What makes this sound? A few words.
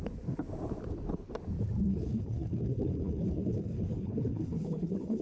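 diver breathing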